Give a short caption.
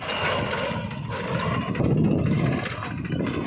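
Small engine of a homemade mini tractor, built as a Mahindra 275 DI replica, running as the tractor drives along towing a trolley.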